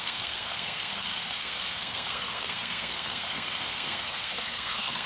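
Water falling steadily from a small artificial rock waterfall into a pool, an even, continuous splashing.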